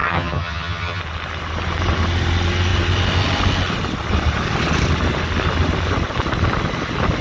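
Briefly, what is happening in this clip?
Wind buffeting the microphone on a moving motorbike, over the low steady hum of its engine.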